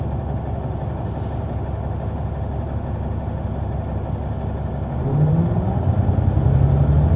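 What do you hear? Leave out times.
Caterpillar C9 ACERT diesel engine of a Neoplan AN459 articulated bus, heard on board: it runs low and steady.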